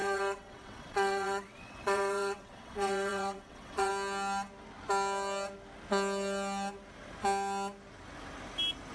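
Semi truck's air horn blown in eight short blasts, about one a second, each a steady low single-pitched blare. Near the end come two brief high-pitched beeps.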